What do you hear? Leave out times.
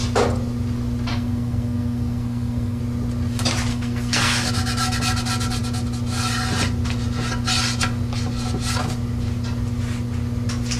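Blue painter's masking tape being pulled off the roll and rubbed down along a rocket body tube next to a fin: several rasping, crackly bursts of tape unrolling with scattered small clicks and handling rubs, over a steady low hum.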